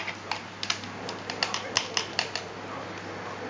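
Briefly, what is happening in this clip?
Irregular light clicks and taps of a plastic cat-wand toy with tinsel knocking against a plastic stool and a hard tiled floor, over a steady low hum.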